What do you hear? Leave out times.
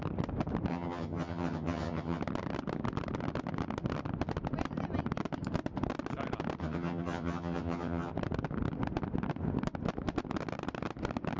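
Large aerial fireworks display: a dense, unbroken barrage of many shells bursting and crackling at once.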